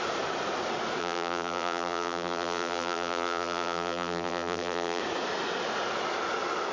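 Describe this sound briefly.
A train passing close by at speed: steady, loud rumble and hiss of wheels on the rail with a whining note, clickety-clack in the mix.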